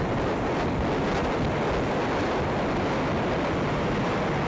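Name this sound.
motorcycle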